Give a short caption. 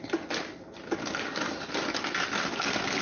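A fork worked into a squeezed lemon half, clicking and scraping against a stainless steel mixing bowl: a run of small, irregular clicks and scrapes.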